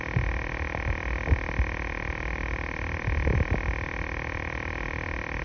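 52-inch Progress Lighting Builder ceiling fan running: a faint steady motor hum with a thin high whine, over irregular low thumps and crackle.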